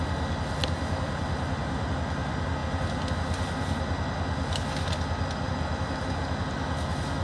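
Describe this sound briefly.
Steady mechanical rumble with faint held tones, from a train idling at the station.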